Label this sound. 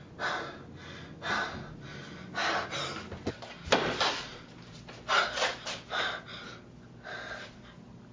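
human breathing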